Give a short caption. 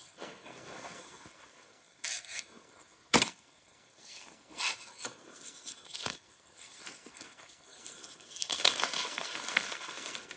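Gym chalk blocks coated in colored powder and glitter being crushed and crumbled by hand in a heap of loose chalk powder. A few sharp snaps come first.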